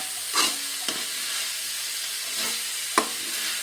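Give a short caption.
Diced vegetables sizzling as they fry in a wok, stirred with a spatula that repeatedly scrapes and clicks against the pan.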